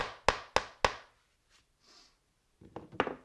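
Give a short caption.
Hammer tapping a glued wooden knot plug into a drilled hole in a softwood board.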